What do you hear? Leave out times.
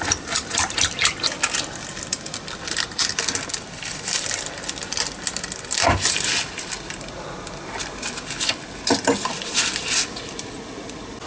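A toothbrush scrubbing a diecast metal toy car body in a shallow plastic tray of liquid, stripping off the softened paint: quick runs of short, scratchy brush strokes with pauses between, and a few sharper taps of the body against the tray.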